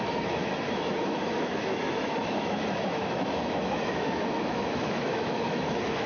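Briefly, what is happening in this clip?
Railroad tank cars of a freight train rolling steadily past, steel wheels clacking over the rail joints with a steady ringing squeal from the wheels.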